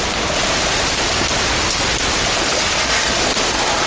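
Steady hiss of fine, small-flaked snow falling, with a few faint scattered ticks.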